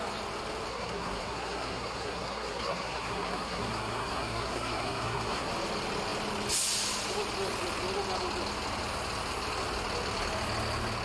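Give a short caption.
Mercedes-Benz city bus running in a factory hall.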